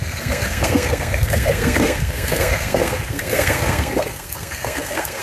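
Shallow water flowing and gurgling over rocks, with a low rumble underneath.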